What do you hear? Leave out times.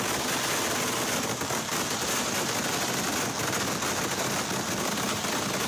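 Kerala temple-festival fireworks (vedikkettu): a loud, unbroken barrage of firecrackers and shells bursting so fast that the bangs run together into a continuous rattle, with a few brief lulls.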